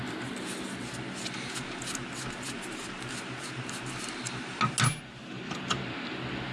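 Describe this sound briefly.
Small metallic clicks and taps from a screwdriver working in a Walbro chainsaw carburetor body and from small carb parts being handled.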